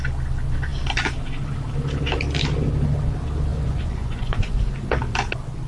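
Hard plastic lid and wire fittings handled by hand: a few scattered light clicks and crackles over a low steady hum.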